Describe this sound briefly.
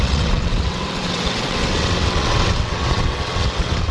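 John Deere 5050D tractor's three-cylinder diesel engine running under heavy load, pulling a trolley heaped with earth through soft soil.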